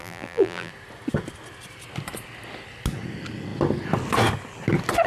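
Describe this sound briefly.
Mostly quiet.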